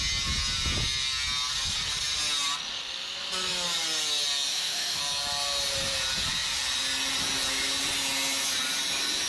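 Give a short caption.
Cordless drill driving screws into metal roofing tin.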